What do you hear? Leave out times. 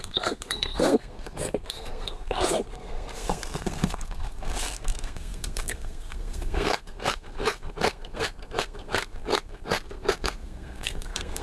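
Close-miked eating: crunchy chewing of seeds mixed into yogurt, with a metal spoon scraping and clicking against a glass cup.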